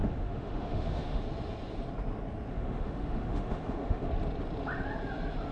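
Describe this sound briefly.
Riding noise of a folding bicycle on a paved road: steady wind rumble and tyre hum, with a few louder rattling knocks over bumps.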